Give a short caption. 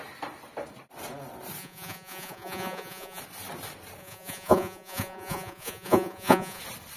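A stiff-bristled brush scrubbing the soapy, bare painted steel rear floor pan of a Skoda Favorit in irregular rasping strokes.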